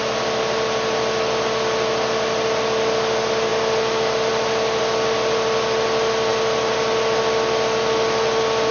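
Induction motor spinning the rotor of a multi-coil, magnetically coupled generator, running at speed with a steady hum. A few even tones, the strongest a mid-pitched whine, sit over a rushing noise. The generator runs unloaded, putting out about 250 volts.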